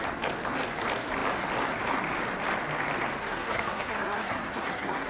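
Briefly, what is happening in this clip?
Audience applauding.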